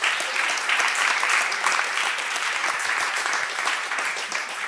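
Audience applause: a burst of clapping that starts suddenly and thins out toward the end.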